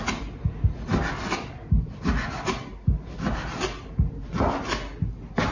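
Chef's knife slicing guanciale into strips on a wooden cutting board: a slicing stroke about every half second, with the blade knocking lightly on the board now and then.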